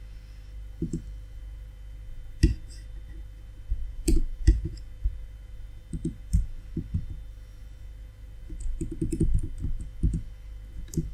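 Computer keyboard typing: irregular key clicks, a few at a time with pauses between, and a quicker run of keystrokes about eight and a half to nine and a half seconds in.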